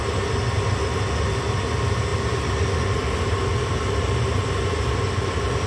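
Steady low machine hum with a hiss and a few faint held tones over it, unchanging.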